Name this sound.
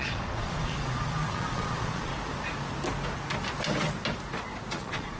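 bird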